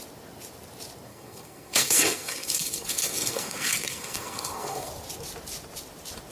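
A bow shot: two sharp cracks a split second apart about two seconds in, the string's release and the Swhacker broadhead arrow striking the deer. Then about two seconds of rustling and crashing as the hit deer runs off through dry leaves.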